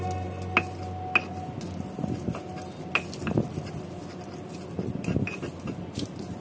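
Stone pestle crushing and grinding fried peanuts into a paste of pounded shallots, garlic and candlenut in a stone mortar. Scattered sharp clicks and knocks of stone on nuts and stone ride over a gritty scraping, and they come faster near the end.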